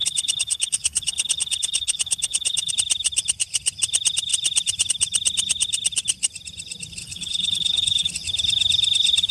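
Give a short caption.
Walang kecek, a green leaf-winged katydid, stridulating.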